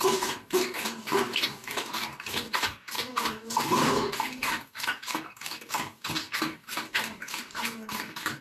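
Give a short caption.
Retriever puppy eating wet food from a stainless steel bowl.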